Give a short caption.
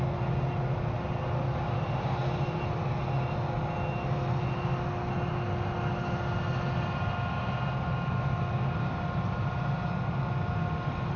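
Claas Jaguar 970 forage harvester with its MAN V8 engine running under load while chopping sorghum.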